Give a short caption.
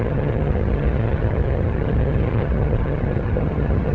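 Motorcycle engine running steadily, with road and traffic noise around it.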